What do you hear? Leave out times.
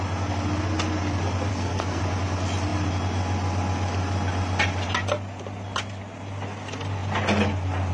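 Komatsu PC200 excavator's diesel engine running with a steady low drone as it powers a mast-mounted drilling rig, with a few sharp metallic clanks scattered through.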